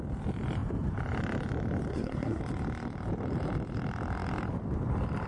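Embraer E195-E2 airliner landing and rolling out: a loud, rough low rumble from its geared turbofan engines and the touchdown, with a steady engine whine coming in about a second in and fading away near the end.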